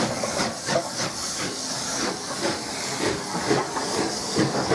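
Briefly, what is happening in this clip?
Bulleid Merchant Navy class steam locomotive 35028 Clan Line blowing off steam in a loud, steady hiss.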